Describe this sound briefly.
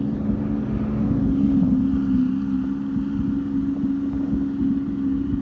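Lamborghini engine droning steadily at a light cruise, heard from the car itself.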